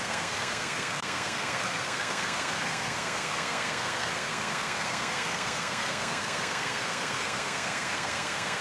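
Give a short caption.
Small forest brook rushing and splashing over rocks in a steady flow.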